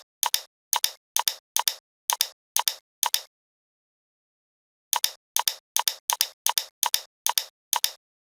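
Computer mouse button clicking in two runs of about eight clicks each, separated by a pause of about a second and a half. The clicks come at an even two to three a second, and each is a quick press-and-release pair, as when items are picked one by one from a list.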